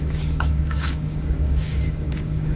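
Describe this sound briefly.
Hands handling packaging on a cutting mat.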